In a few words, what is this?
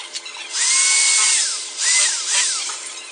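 electric drill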